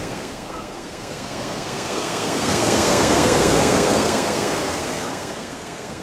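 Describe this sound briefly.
Sea waves washing onto a shore.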